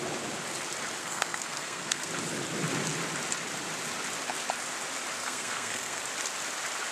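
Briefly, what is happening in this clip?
Steady heavy rain falling through a thunderstorm.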